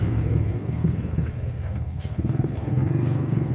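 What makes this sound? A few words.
motorcycle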